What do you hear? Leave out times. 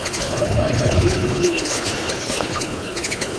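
Ruby-throated hummingbirds chipping and chittering while they chase around nectar feeders, with short, high calls scattered throughout.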